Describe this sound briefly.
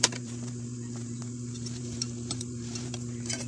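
A steady low electrical hum with a high, even hiss over it, crossed by scattered light clicks and ticks.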